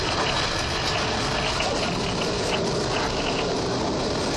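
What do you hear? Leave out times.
NE81 diesel railcar train running along the track, heard from the driving cab of its control car: a steady rumble of wheels on rail with faint clicks.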